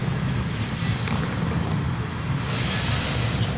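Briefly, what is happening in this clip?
Freight train of gasoline tank cars rolling past at speed: a steady rumble and rush of steel wheels on rail, with a few sharp clicks.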